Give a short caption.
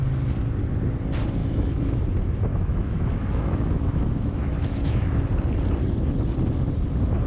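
Steady, loud wind noise buffeting the microphone of a camera moving at road speed, over the rush of traffic and tyres on the road.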